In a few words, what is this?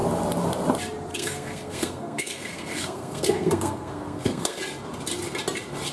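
wok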